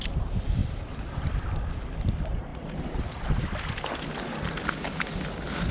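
Wind buffeting the microphone as a steady low rumble, with a few light clicks of glass shards and pebbles shifting on the foreshore.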